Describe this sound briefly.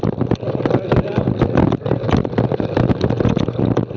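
Mountain bike rattling and clattering over rocky dirt singletrack, heard through an action camera riding on the bike or rider. Constant knocks from the rough ground, with tyre and wind noise underneath.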